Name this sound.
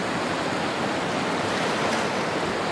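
ocean waves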